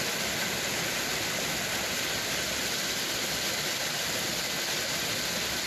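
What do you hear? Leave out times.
Small rocky stream rushing and splashing over boulders down a low cascade: a steady, unbroken rush of water.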